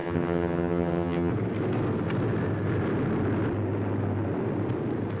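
Propeller aircraft's piston engine running steadily, a constant low drone under heavy noise, heard through a hissy 1940s newsreel soundtrack.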